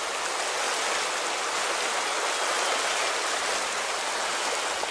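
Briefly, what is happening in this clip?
Azusa River mountain stream rushing steadily over its stony bed.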